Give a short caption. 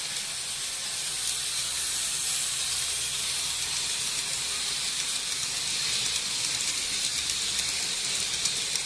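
Tomix N-scale model train running on the track.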